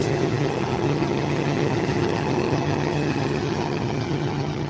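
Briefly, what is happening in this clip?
Passenger coaches rolling past on departure, their wheels clattering over the rail joints.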